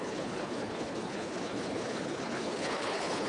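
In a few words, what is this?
water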